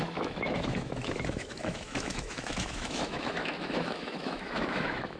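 Mountain bike clattering over a rocky trail, with a dense, irregular rattle of knocks and clicks from the frame and chain and tyres crunching on loose stone.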